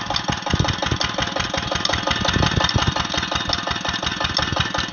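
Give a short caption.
25 hp Petter diesel engine running steadily with a rapid, even knocking beat, driving a tube-well water pump through a flat belt.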